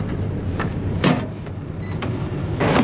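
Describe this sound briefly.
Knocks, clicks and rustling from handling things and doors in a semi-truck's cab, over a steady low hum.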